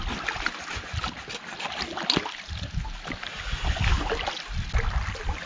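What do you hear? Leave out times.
Canoe being paddled across a lake: paddle strokes swishing through the water and water lapping at the hull.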